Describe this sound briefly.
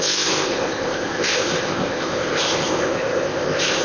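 Mitsubishi NX fiber laser cutting machine running with a steady hum.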